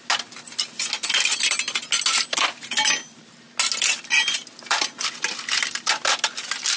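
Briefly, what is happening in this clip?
Broken roofing-sheet fragments and rubble clattering and clinking as they are picked up by hand and thrown into a wheelbarrow, in irregular bursts of sharp knocks with short pauses between.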